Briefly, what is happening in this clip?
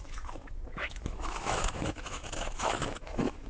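Close-miked biting and chewing of crumbly coloured foam ice: a dense, irregular run of crunches and crackles.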